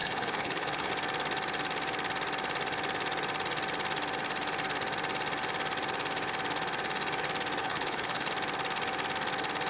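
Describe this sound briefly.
Steam train running at an even pace: a constant mechanical drone with a steady whine, without separate exhaust beats or changes.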